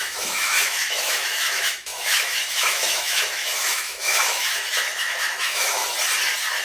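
A cooking utensil stirring and scraping in an electric tagine pot, in soft strokes about once a second over a steady high hiss.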